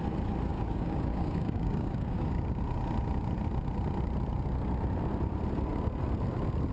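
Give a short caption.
Racing go-kart engine running continuously at speed, its pitch rising and falling gently with the throttle through the corners. It is heard from an onboard camera on the kart, with a heavy rumble underneath.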